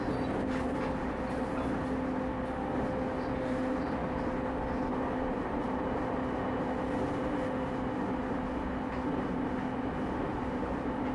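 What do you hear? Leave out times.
JR East 209 series electric commuter train running, heard from inside the car with the air conditioning on: a steady rumble and hum of motion.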